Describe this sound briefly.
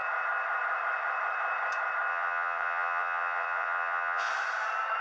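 HO-scale model diesel locomotive sitting stationary with its lights on, a steady hiss through a small speaker with faint humming tones that waver slightly in pitch, like a sound decoder's idling prime mover.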